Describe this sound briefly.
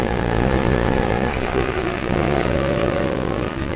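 Go-kart engine heard from on board, its pitch rising and falling again and again as the kart accelerates and lifts off through the corners.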